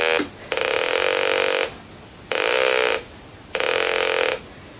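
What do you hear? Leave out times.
A home-built 555-timer audio oscillator sounds through a small loudspeaker as an audible SWR indicator.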